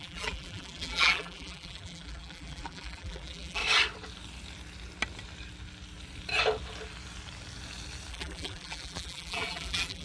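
Fish sizzling on a charcoal grill, with three short scrapes of a metal spatula as the cooked bass is lifted off the grate onto a plate.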